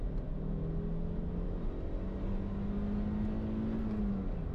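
The Toyota MR2 Roadster's mid-mounted 1.8-litre 1ZZ-FE four-cylinder engine pulling under acceleration, heard from inside the cabin with the engine behind the seats. Its note steps up in pitch about two seconds in and drops back near the end, over a steady rumble of tyre and road noise coming through the cabin.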